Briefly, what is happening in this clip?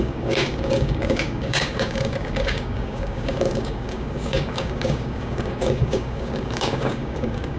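Irregular light clicks and taps of a plastic tumbler and its diamond-painted wrap being handled and pressed together, with a handful of louder clicks scattered through.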